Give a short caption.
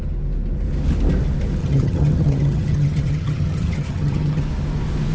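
Steady rain falling.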